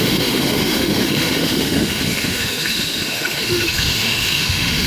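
Steady wash of sea surf on the beach, an even rushing noise without distinct events.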